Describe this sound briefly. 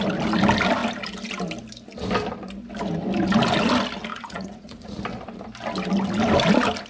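Hands sloshing and scooping crabapples through water in a stainless steel sink.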